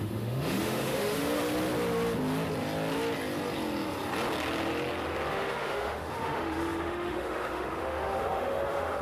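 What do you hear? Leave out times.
Gasser drag cars' engines at full throttle on a drag strip, their pitch climbing as the cars launch and pull away. Later the engines are revved up and down over and over, as in a burnout.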